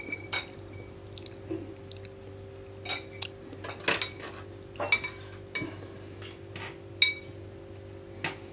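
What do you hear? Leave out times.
Metal spoons and forks clinking and scraping against ceramic plates as food is scooped up and eaten: scattered sharp clicks, a few at a time. A steady low hum runs underneath.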